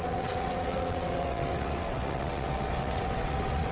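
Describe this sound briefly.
Compact track loader running a forestry mulcher head: a steady diesel engine with the mulcher drum's whine on top, dipping in pitch as it bites into brush.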